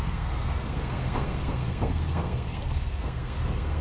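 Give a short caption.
Heavy truck's diesel engine running steadily at low speed, with scattered short knocks and rattles.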